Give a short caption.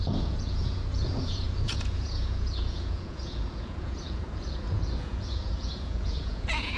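A calico cat meowing a few times while being petted, with short separate calls.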